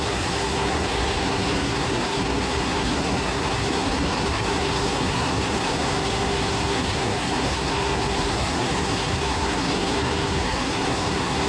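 Steady, loud rush of water pumped in a thin sheet up the slope of a surf-simulator wave ride.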